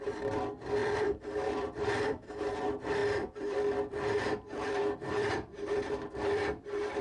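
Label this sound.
hand saw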